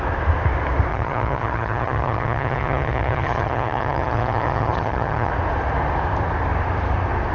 Ul. Ljudevita Gaja, Gojanec, Croatia - Varazdin bypass
Cars driving by on a Varaždin bypass road. A person walking on a gravel road. Recorded with Zoom H2n (MS, handheld).